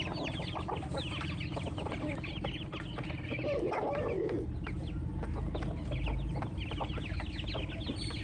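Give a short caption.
A flock of chickens feeding: hens and roosters clucking while young chicks peep constantly in short high calls.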